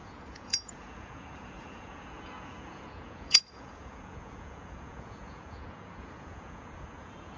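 Two sharp metallic clicks from a Zippo Windproof lighter's hinged steel lid, about three seconds apart, each with a brief bright ring.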